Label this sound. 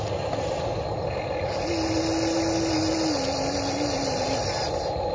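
RC excavator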